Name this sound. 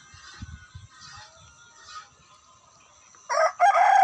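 rooster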